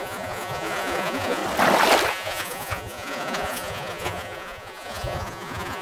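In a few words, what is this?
sea waves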